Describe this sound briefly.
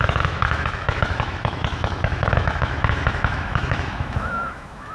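Fireworks exploding.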